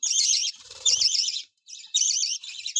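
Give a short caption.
A flock of budgerigars chattering and chirping almost without a break, a dense high twittering, with a few soft thumps and wing flutters now and then.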